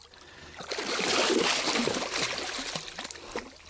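A large hooked fish thrashing and splashing in the shallow water beside an inflatable boat as it is hauled in. The splashing starts about half a second in and is loudest for the next two seconds or so.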